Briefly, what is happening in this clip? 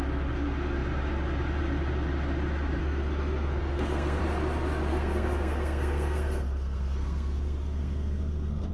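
Robinson R44 helicopter's six-cylinder piston engine and rotor running steadily on the ground before lift-off, a loud low drone heard from inside the cabin.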